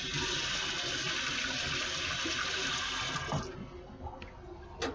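Kitchen faucet running hard into a stainless steel sink for about three and a half seconds, switched on and off abruptly. Two sharp knocks follow near the end.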